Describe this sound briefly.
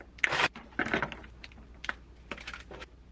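A straw stirring kombucha drink in a tall glass tumbler, clicking rapidly against the glass.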